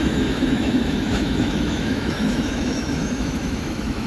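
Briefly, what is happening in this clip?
Canadian Pacific passenger cars rolling past with a steady rumble from the wheels and high-pitched wheel squeals.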